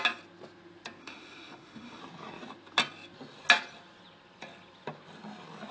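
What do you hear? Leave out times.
Knife cutting through set milk curd in an aluminium pot.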